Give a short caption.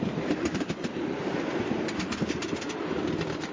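Miniature railway train running along ground-level track: a steady rolling rumble of small steel wheels on the rails, with scattered clicks.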